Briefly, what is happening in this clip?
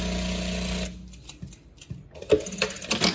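Industrial sewing machine stitching a fabric strap.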